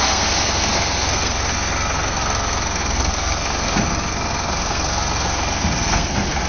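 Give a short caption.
Sonalika tractor's diesel engine running steadily while its tipping trolley is raised to dump a load of soil, with a few short knocks along the way.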